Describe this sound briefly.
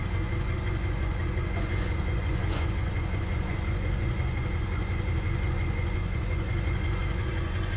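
A vehicle engine idling steadily, with a few sharp knocks.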